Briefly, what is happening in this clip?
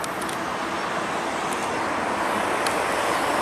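Steady road traffic noise, a continuous hiss of passing vehicles.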